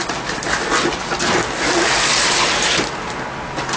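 Cardboard packaging being handled: a boxed model slid out of a cardboard shipping carton, with small rustles and a stretch of scraping cardboard-on-cardboard, then one sharp knock near the end.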